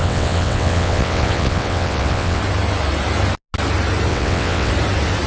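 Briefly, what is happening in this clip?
Heavy rainstorm noise: a steady, loud rush with a deep rumble underneath.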